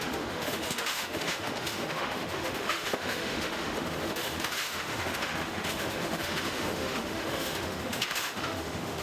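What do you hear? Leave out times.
Steam locomotive 423.0145 running, heard from inside its cab: a loud, steady mechanical rumble and clatter with many rapid knocks and rattles from the moving engine and wheels.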